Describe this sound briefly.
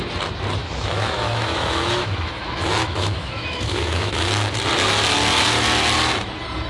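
Bandit monster truck's supercharged V8 engine revving hard, rising and falling again and again as the truck is driven over the dirt jumps.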